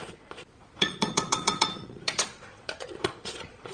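A spoon tapping against a glass measuring cup while minced garlic is knocked off it: a quick run of about eight ringing clinks about a second in, then a few softer taps.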